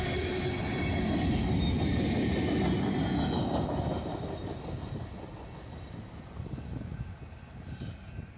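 Freight train cars rolling past on the rails, wheels running with a thin high squeal. After about four seconds the sound fades steadily as the train moves away.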